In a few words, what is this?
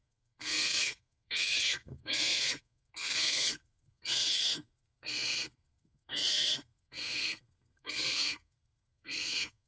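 barn owl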